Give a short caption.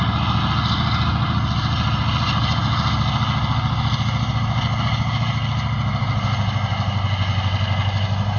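Three diesel-electric freight locomotives hauling a heavy train up a grade, engines under load.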